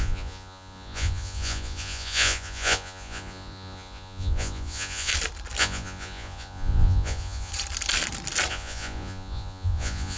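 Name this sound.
card pack wrapper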